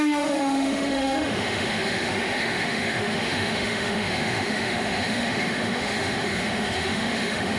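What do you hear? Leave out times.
Indian Railways electric locomotive horn sounding with a few short breaks.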